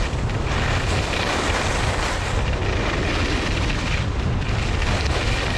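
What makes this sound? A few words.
skiing wind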